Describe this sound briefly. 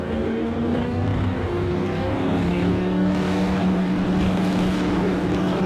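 Two Pro Mod drag-racing cars, one of them a twin-turbocharged 526 ci Camaro, run very loudly with their engines revving in rising sweeps and held at steady high revs.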